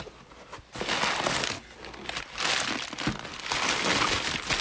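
Crumpled packing paper crinkling as it is pulled out of a cardboard box, in a short burst about a second in and a longer stretch from about two and a half seconds on.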